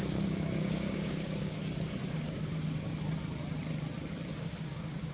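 A motor vehicle engine running steadily, a constant low hum.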